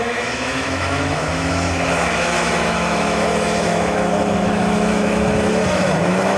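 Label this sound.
race engine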